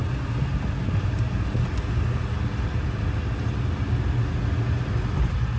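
Steady low rumble of a car driving, heard from inside the cabin: engine and road noise.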